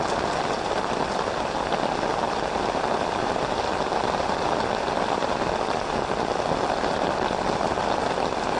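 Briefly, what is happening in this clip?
Heavy rain pattering steadily on a fishing umbrella close overhead and on the river surface.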